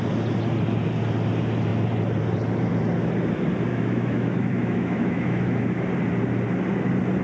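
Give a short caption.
Light single-engine plane's piston engine and propeller droning steadily, heard from inside the cabin in flight.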